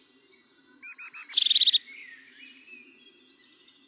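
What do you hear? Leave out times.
Crested tit giving its rolling 'zizi-gürrr' call: a quick run of high thin notes dropping into a lower purring trill.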